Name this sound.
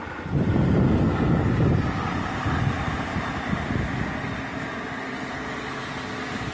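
wind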